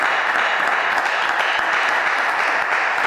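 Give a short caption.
A celluloid-type table tennis ball ticks on the table several times as it is bounced before the serve. A short rally of sharp ball clicks on bats and table follows, with a few ringing pings.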